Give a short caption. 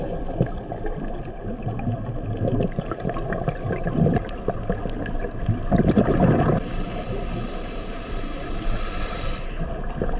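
Underwater noise picked up by a diver's camera housing: uneven rushing and gurgling of exhaled scuba bubbles, swelling and easing in waves, with a few faint clicks.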